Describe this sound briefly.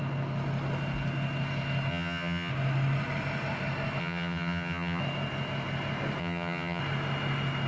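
Pickup truck engine idling as it tows a boat on its trailer off the ramp: a steady low hum with a faint high whine over it.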